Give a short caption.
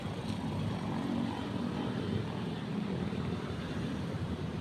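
Steady road traffic: motorcycles and cars running and passing along a busy street, a continuous rumble of engines and tyres.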